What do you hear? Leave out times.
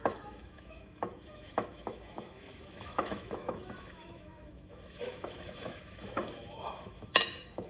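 Metal wire whisk stirring thick cornmeal cake batter in a glass bowl.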